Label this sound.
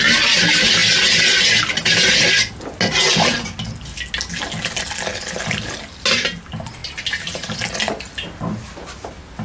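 sizzling sauce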